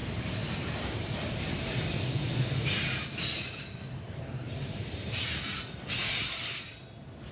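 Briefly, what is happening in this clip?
Container flatcars of a freight train rolling past: a steady low rumble of steel wheels on rail.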